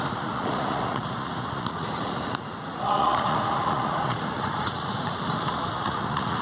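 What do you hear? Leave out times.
A basketball being dribbled on an indoor court floor, repeated bounce thumps over a steady background noise.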